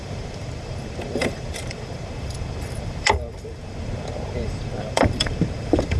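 A few sharp knocks and metallic clinks from handling the caught bass and fishing gear on the bass boat's deck, the loudest about three seconds in and another about five seconds in, over a low steady rumble.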